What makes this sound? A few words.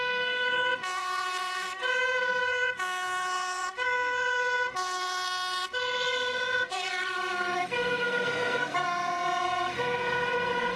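siren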